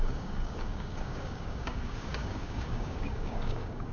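Ticking of an analog game clock on the table by the checkerboard, with a few sharp, unevenly spaced ticks over a low background hum and a low thump just after the start.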